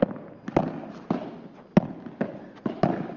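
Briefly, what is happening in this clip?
Padel ball being hit back and forth: about a dozen sharp pops of rackets striking the ball and the ball bouncing, each with a short echo.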